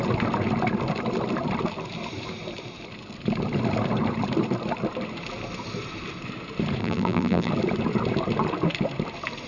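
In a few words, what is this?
scuba bubbles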